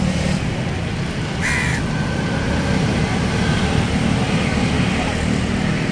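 A bird calls once, about one and a half seconds in, a short harsh call over a steady low rumble.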